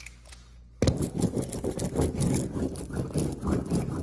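A three-wheel seam roller with yellow plastic rollers being run over a wallpaper seam to press it flat. Its wheels make a loud, dense clattering and scraping against the textured wallcovering, starting abruptly about a second in.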